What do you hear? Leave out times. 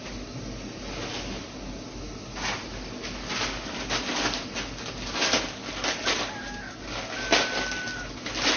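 Saucepan of water boiling hard with a block of instant noodles in it: steady bubbling with irregular pops and crackles, over the hiss of the gas burner.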